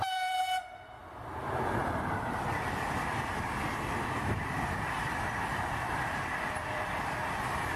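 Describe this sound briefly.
Freight train passing at speed close by.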